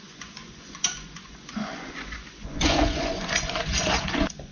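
Pasta in bolognese sauce simmering in a small saucepan on an electric hot plate as it is stirred, a hiss that lasts about two seconds in the second half. A faint click comes about a second in.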